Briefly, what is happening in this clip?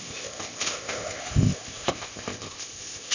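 African elephant bull pulling at and feeding on tree branches.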